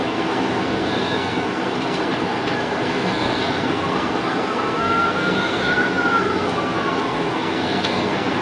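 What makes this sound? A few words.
siren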